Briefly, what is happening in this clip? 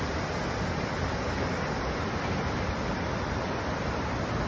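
Steady rush of a large waterfall and river rapids over rock ledges.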